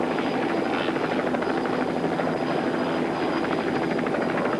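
Helicopter in flight: the steady rapid chop of its main rotor blades over engine noise, with a thin steady high whine.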